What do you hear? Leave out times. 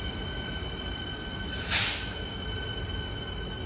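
Train pulling away through a station.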